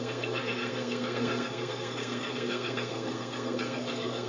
Fazenda Sta. Alina, São Sebastião da Grama, SP, BR - small coffee roast
Roasting a coffee in a small roaster in the Laboratory of quality control for coffees beans of Sta. Alina Coffee farm.
São Paulo, Região Sudeste, Brasil, May 1988